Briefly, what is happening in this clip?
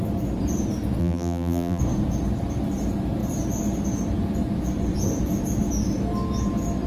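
Interior noise of a moving double-deck regional train.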